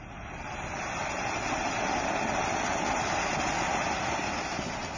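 Matka anar, a pot-shaped Diwali fountain firework, spraying sparks with a steady rushing hiss that builds over the first couple of seconds and begins to fade near the end.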